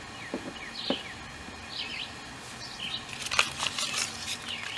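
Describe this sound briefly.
Small birds chirping over and over, with scattered rubbing and knocking noises from hands and a metal hand roller pressing a rubber keel guard strip onto a fiberglass hull.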